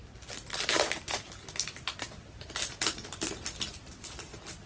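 Foil wrapper of a Pokémon Trading Card Game Sun & Moon booster pack crinkling and crackling in the hands as it is torn open, in a run of sharp crackles, loudest about a second in.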